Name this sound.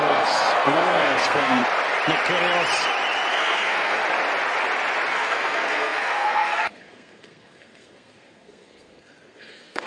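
tennis rally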